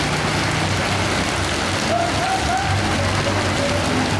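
Steady rain falling on a wet paved street, an even hiss of drops with a faint low hum underneath.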